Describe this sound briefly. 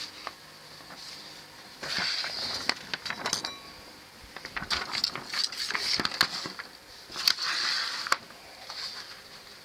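A paper instruction booklet being handled and its pages turned: bursts of rustling with small sharp clicks and taps.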